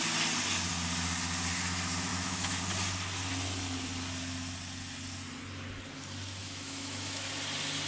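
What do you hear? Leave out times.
Engines of approaching emergency vehicles running, their low drone stepping up and down in pitch and slowly getting louder.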